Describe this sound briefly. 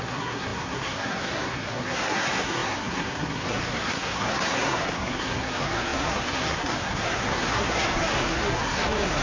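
Motorboat engine running at speed, mixed with the wash of its wake and waves, and wind on the microphone.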